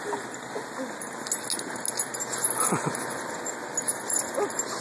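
A husky puppy and a German shepherd play-wrestling in snow: collar tags and harness jingling, with scuffling. About three seconds in, one short falling yelp.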